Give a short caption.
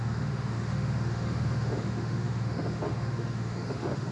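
Boat engine running steadily with a low drone, over the rushing water of the churning wake.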